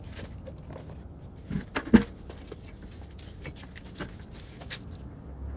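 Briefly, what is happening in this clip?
Scattered light clicks and knocks of handling work around a brake caliper.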